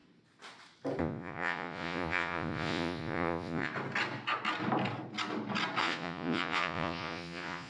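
Small hand plane shaving the edge of a plywood door in quick back-and-forth strokes, a dense run of scraping starting about half a second in.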